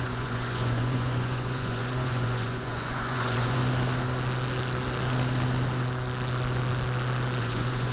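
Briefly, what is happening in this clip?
Electric brushless motor and propeller of a Parkzone Radian RC glider running steadily under power, heard from a camera on the airframe: a constant drone with wind rushing over it.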